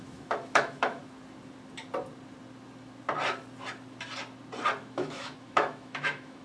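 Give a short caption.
A cooking utensil scraping and knocking against a skillet as asparagus spears are moved around in the pan, in a dozen or so short, irregular strokes.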